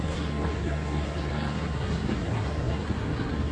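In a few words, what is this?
engine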